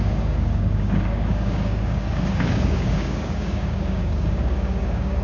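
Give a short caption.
Sumitomo S265 long-reach hydraulic excavator's diesel engine running steadily under load as the arm digs and swings.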